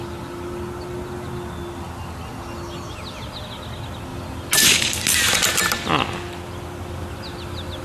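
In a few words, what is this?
rifle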